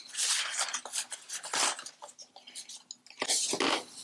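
Paper word slips rustling and being handled as one is picked from a pile on the table, in short irregular crinkles and clicks, with a louder rustle about three and a half seconds in.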